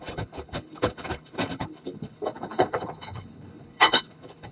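Irregular wooden knocks, bumps and scraping as long timber floor joists are shifted and jiggled into place against stone walls, with a louder clatter about four seconds in.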